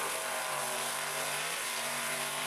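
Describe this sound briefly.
Mud racing truck's engine held at high revs as it runs through the mud pit, with a hiss of spray on top.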